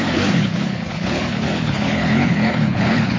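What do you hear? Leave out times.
Kawasaki Brute Force ATV engine running steadily.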